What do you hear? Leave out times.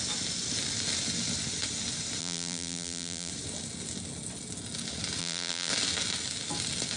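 Butter sizzling as it melts on a hot flat griddle pan, with a steel spoon spreading it across the pan.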